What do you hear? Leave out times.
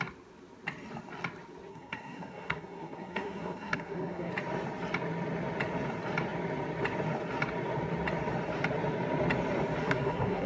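Keurig 2.0 coffee brewer brewing.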